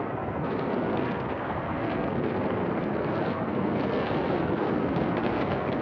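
Steady wind rushing and buffeting over the camera microphone in gliding flight, with no engine running.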